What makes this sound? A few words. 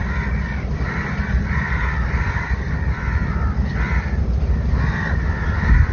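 crow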